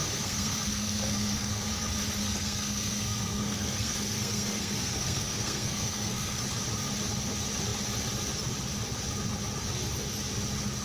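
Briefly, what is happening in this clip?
Tractor engine running steadily under load while pulling a stone burier through the soil, with a constant low hum.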